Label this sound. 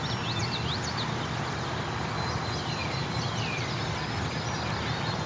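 songbird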